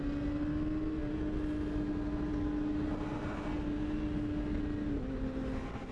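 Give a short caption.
Onboard sound of a KTM RC390 single-cylinder with a full-system exhaust running at highway speed, with wind rush.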